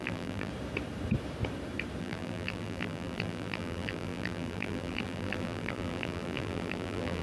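A hand patting a cat's rump in a steady rhythm, about three light pats a second, with one heavier thump about a second in. The patting stops near the end.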